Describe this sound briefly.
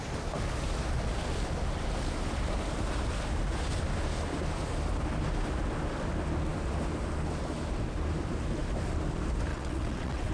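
Wind buffeting the microphone over choppy water slapping at the boat.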